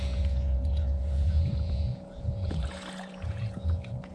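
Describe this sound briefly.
Water lapping against a small fishing boat's hull.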